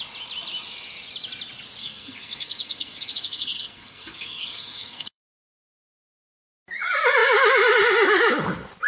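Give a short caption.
Small birds chirping steadily in high, rapid bursts.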